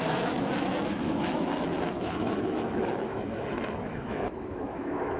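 Loud jet engine noise of a fighter jet passing low overhead, a dense rumble with a crackling edge. It turns duller about four seconds in as it draws away.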